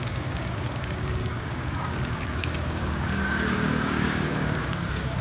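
Takoyaki batter sizzling in the oiled takoyaki griddle, with scattered small pops and ticks, over a low steady hum.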